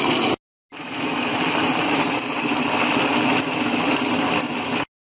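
Fish deep-frying in hot oil in a kadai, a steady sizzling and bubbling. It drops out for a moment under a second in, comes back, and cuts off suddenly near the end.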